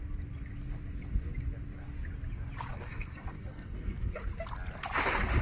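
Water trickling and splashing, with a louder splash of under a second near the end.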